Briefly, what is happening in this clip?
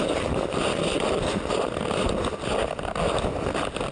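Footsteps crunching through snow, with clothing rustling and scraping close by, as a person and a dog walk a snowy trail.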